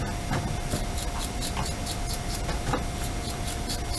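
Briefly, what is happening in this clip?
Utility-knife blade scraping between the copper commutator segments of an electric motor's armature to clear out packed grime.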